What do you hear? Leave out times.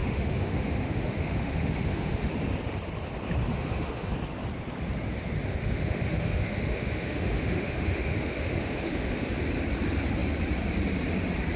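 Steady rushing noise of wind buffeting the microphone over moving water, with no distinct events.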